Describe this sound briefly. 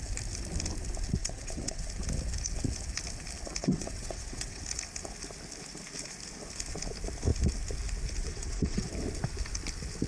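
Underwater ambience heard through a waterproof action-camera housing over a coral reef: a low muffled rumble of water movement with scattered dull knocks and a faint steady crackle.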